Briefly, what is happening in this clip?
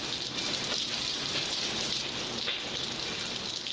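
Steady rain falling on hard outdoor surfaces, a dense, even hiss of drops with no let-up.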